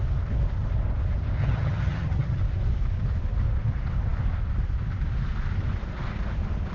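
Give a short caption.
Wind buffeting a body-worn action camera's microphone on a downhill ski run, with the steady scrape of skis over packed, groomed snow.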